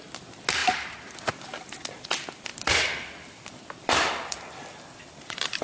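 Wood being chopped: three hard, ringing blows a second or two apart, with lighter knocks between them and a quick run of small knocks near the end.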